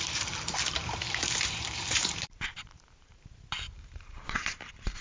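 Water dripping and splashing off a wet pond filter box as it is handled, a dense crackle of drips and clicks. About two and a half seconds in it cuts off abruptly to a quiet stretch with a few scattered faint clicks and knocks.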